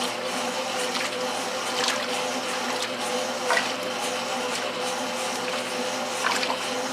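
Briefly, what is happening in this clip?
1968 Kenmore top-loading washer agitating a load of clothes: water sloshing steadily around the agitator over a steady machine hum, with a few louder splashes.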